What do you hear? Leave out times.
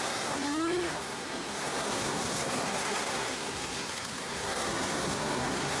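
Small surf washing up and breaking on a beach thick with caplin rolling in to spawn.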